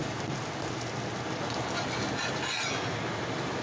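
Pancake sizzling in butter in a frying pan, a steady frying hiss. A spatula clicks against the pan a few times at the start and scrapes across it once near the middle.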